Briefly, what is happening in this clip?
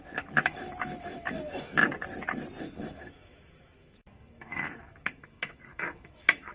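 Cumin seeds being ground on a Bengali sil and nora.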